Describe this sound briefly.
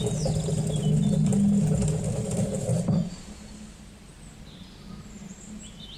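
Birds chirping and singing through the whole stretch.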